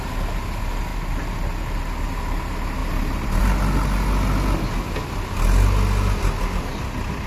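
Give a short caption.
Diesel engines of heavy Tata tipper dump trucks running low and steady as the trucks crawl through mud.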